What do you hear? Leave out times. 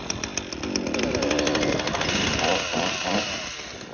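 Two-stroke chainsaw, freshly cold-started, running fast with its engine note dipping and climbing.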